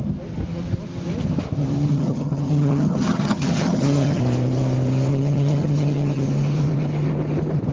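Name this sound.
rally car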